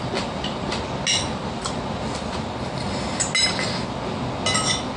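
Metal spoon clinking and scraping against a ceramic bowl while eating. A few sharp, briefly ringing clinks, the loudest about three and a half seconds in, with faint small ticks between them.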